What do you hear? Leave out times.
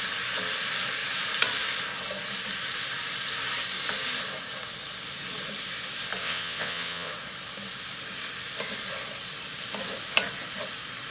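Vegetables and chicken sizzling in a cast-iron skillet as a stir-fry, turned with a wooden spatula, with scattered scrapes and knocks of the spatula against the pan over a steady hiss.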